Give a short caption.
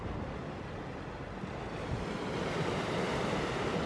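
Small sea waves breaking and washing up a sandy shore.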